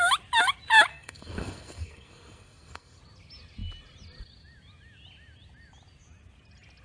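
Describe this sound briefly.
Turkey yelping.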